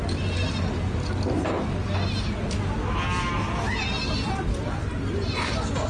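Beni Guil sheep bleating, several wavering bleats from different animals over a steady low hum.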